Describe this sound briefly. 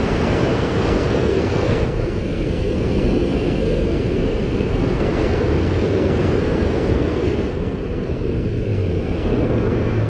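Kawasaki Z750's inline-four engine running at road speed, mixed with heavy wind rush over the microphone.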